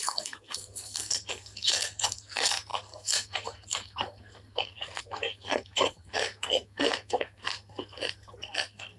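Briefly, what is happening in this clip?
Close-miked eating.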